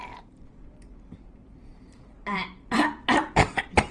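Coughing and throat clearing in a quick run of short, sharp bursts near the end, after a strained groan trails off at the start. It is a reaction to a bad-tasting mouthful.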